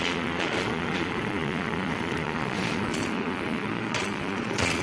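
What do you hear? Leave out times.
Several light clicks and knocks of a monitor's metal chassis and plastic parts being handled and fitted back onto the LCD panel, about five of them.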